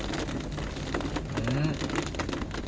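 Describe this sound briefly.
Rain hitting the car's roof and windshield, heard from inside the cabin as a dense patter of fine drops, over the low steady hum of the engine.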